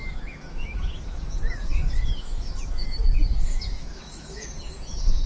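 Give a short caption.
Several songbirds chirping and singing, with short trills, over an irregular low rumble that swells and fades.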